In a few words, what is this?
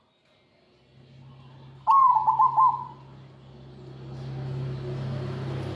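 zebra dove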